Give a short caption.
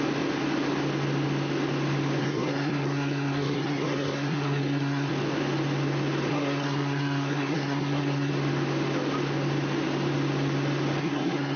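Single-engine light aircraft's piston engine and propeller droning steadily, heard from inside the cockpit on final approach and landing.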